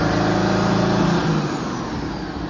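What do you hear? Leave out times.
John Deere four-wheel-drive tractor's diesel engine racing out of control in a runaway, which the owner puts down to too much ether as it picked up fuel.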